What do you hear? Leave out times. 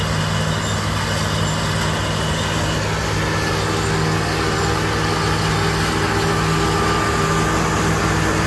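Diesel farm machinery running steadily.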